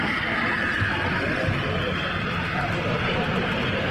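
OO gauge model train running along the layout's track close by, a steady rushing hiss of wheels and motor that eases off slightly toward the end, over a background murmur of voices.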